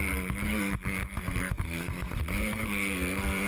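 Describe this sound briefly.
Off-road motorcycle engine running while riding.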